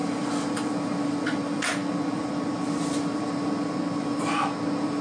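A steady low electrical-sounding hum fills the room, with a few small clicks and knocks of handling at a bathroom sink; the sharpest click comes about two seconds in.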